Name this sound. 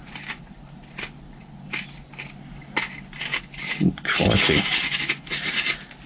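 scraping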